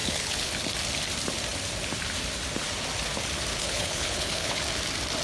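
Small bubbler fountain jets splashing steadily into a shallow pool, with scattered faint ticks.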